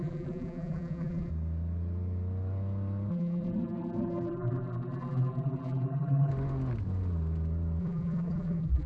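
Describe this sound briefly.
A vehicle's engine revs up sharply and pulls hard under full throttle.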